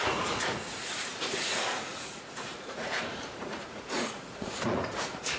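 Wooden drop-leaf table leaf being handled and turned over: scattered light knocks and rubbing of the wood, with the loudest knock about four and a half seconds in.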